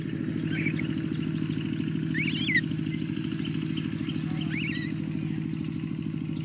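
An engine running steadily with a fine, even pulse, and a few bird chirps over it.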